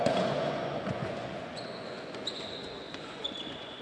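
Futsal ball kicks and bounces echoing in a sports hall, with short high squeaks of players' shoes on the wooden court. The echo of a loud shout fades out during the first second.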